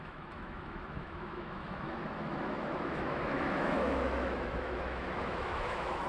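A motor vehicle passing close by on the road, its tyre and engine noise swelling to a peak about three and a half seconds in and then holding.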